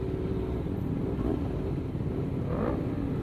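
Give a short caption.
Sport motorcycle engines with loud aftermarket exhausts idling and rolling slowly, a steady hum with three short throttle blips.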